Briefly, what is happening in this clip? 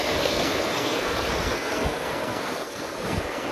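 Small sea waves washing and breaking against a rocky shore, a steady surf hiss.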